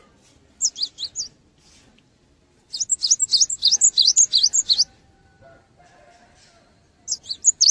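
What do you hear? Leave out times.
Cinereous tit (gelatik batu) singing.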